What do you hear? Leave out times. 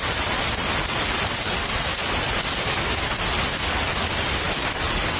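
Steady rain falling: an even hiss flecked with many small ticks of drops, unchanging throughout.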